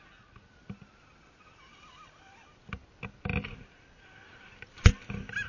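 A run of close knocks and thumps, a cluster of them about three and a half seconds in and the loudest a single sharp knock about five seconds in.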